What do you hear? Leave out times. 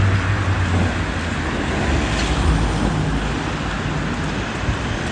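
Steady road traffic noise.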